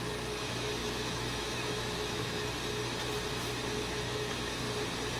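A steady mechanical hum with an even rush of air and a constant tone under it, from a machine running in the room.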